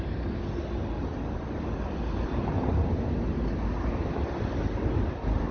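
Steady low rumble of distant trains, with a faint steady hum that fades out about four and a half seconds in. The rumble grows a little louder about two and a half seconds in.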